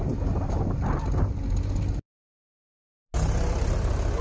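Mahindra 575 DI tractor's four-cylinder diesel engine running under heavy load as it hauls a fully loaded soil trolley, front wheels lifting. The sound cuts out completely for about a second midway, then the engine comes back at the same steady level.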